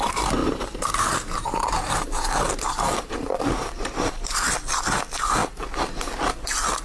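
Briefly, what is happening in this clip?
A person biting and crunching through a cluster of frozen ice balls, close to the microphone: dense crackling crunches one after another without a pause.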